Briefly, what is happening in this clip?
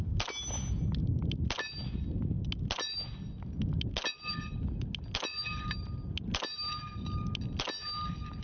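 Beretta PX4 Storm pistol firing at steel targets.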